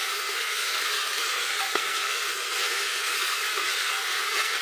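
Sliced onions sizzling steadily in hot oil in a pressure cooker, stirred with a spatula that gives a few faint taps against the pot.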